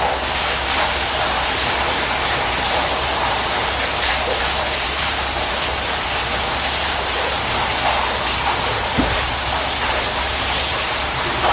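Steady rushing of a waterfall, an even wash of water noise, with one brief low thump about nine seconds in.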